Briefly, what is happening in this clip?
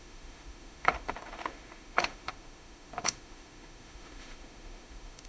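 Small irregular clicks and taps of a screwdriver driving M3 machine screws into a CPU cooler's metal mounting bracket on a motherboard.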